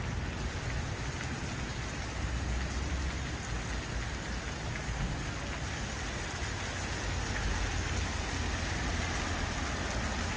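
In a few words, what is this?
rain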